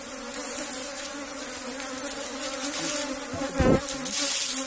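Honey bees buzzing at the hive, a steady low hum. A thump just before four seconds in, then a few light knocks near the end.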